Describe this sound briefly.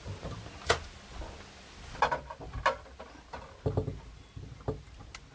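Scattered clicks and knocks of a hand gripping and working the chrome angle stop valves on the sink's supply lines, mixed with low handling thumps.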